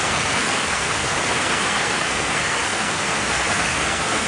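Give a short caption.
Steady hiss of falling water, even and unbroken throughout.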